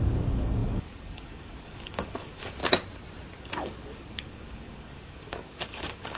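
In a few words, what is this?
paper crinkling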